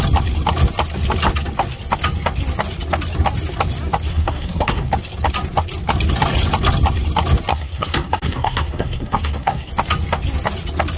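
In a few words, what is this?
horse hooves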